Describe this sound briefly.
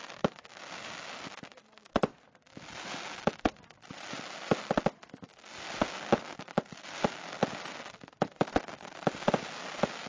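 Aerial fireworks going off: many sharp bangs over repeated bursts of crackling.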